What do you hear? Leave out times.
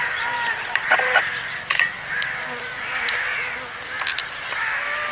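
A chorus of birds chirping and calling without a break, many overlapping short warbling calls.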